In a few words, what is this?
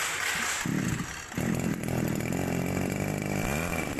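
brush cutter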